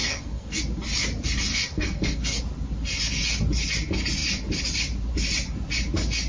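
Marker pen scratching across flip-chart paper in a string of short, faint, irregular strokes as letters are written.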